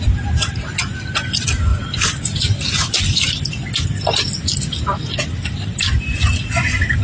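A person chewing a mouthful of crispy fried duck close to the microphone: a string of faint, irregular clicks and crunches.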